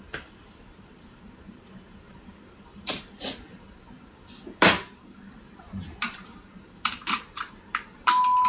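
Scattered light knocks and clicks of objects being handled on a tabletop, with a cluster of quick ones about seven seconds in. Near the end comes a steady high beep lasting under a second.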